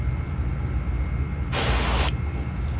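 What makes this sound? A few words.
airbrush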